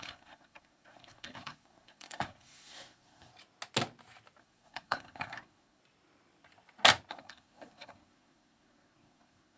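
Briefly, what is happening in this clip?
Paper trimmer being handled and used to cut a strip of cardstock.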